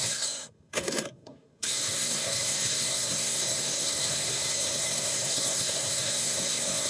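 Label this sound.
cordless drill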